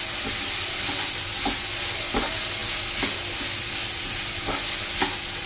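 Finely chopped carrot and onion sizzling in hot oil in a nonstick pan while a slotted spatula stirs them, its strokes scraping the pan at irregular intervals. The vegetables are half-fried, being only lightly sautéed.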